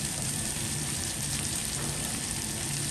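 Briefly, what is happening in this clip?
Chicken bones and chopped vegetables sizzling steadily on a hot flat-top griddle, with a continuous crackle of frying.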